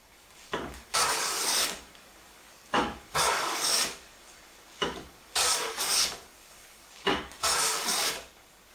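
Hand plane with a straight iron shaving a board's face: four strokes about two seconds apart, each a sharp knock as the plane lands and then a hiss of about a second as it cuts. The straight iron is taking off the slight ridges left by a cambered iron.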